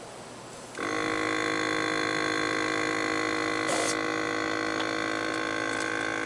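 VIAIR 450P-RV portable air compressor kicking on about a second in and running steadily, pumping air into an RV tire through a chuck pressed on the valve stem. A short hiss of air comes at the start and another about halfway through.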